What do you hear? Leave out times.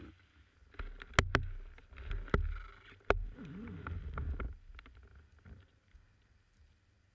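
Bumps, knocks and low rumble picked up through a ski-mounted action camera as the ski is shifted and knocked in the snow.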